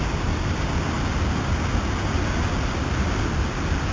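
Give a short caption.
Freight train of tank wagons passing, a steady loud rumble of wheels on the rails.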